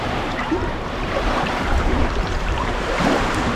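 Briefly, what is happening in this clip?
Shallow seawater swishing and splashing irregularly as someone wades through it, with a steady low rumble of wind on the microphone.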